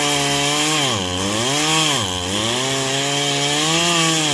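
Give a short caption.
Poulan Pro 5020 two-stroke chainsaw (50cc, 20-inch bar) bucking a pine trunk: the engine runs at full throttle, its pitch sagging and recovering over and over as the chain bites into the wood.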